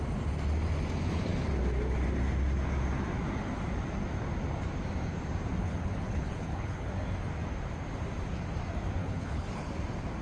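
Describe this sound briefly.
City street traffic noise: a steady hum from passing cars.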